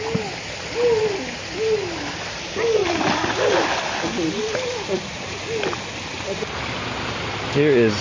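Splashing of a person swimming in a pool, strongest about three seconds in, over steady rain. A frog calls throughout, a short rising-and-falling note about once a second.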